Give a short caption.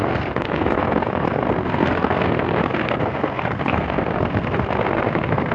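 Steady rush of wind over the microphone and road noise from a motorcycle riding along at speed, an even noise with no distinct events.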